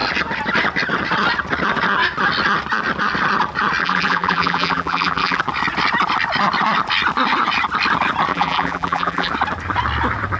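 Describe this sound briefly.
A mixed flock of farmyard poultry, Pekin ducks among them, calling nonstop in a dense, overlapping chorus.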